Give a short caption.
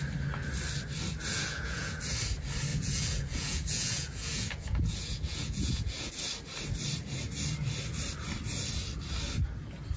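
Steady, repeated hand strokes rubbing back and forth over a wooden boat deck.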